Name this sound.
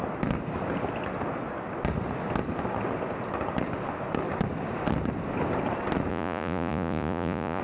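fireworks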